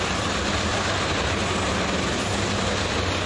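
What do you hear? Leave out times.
Freight train tank cars rolling past at speed: a steady rumble and rush of steel wheels on rail.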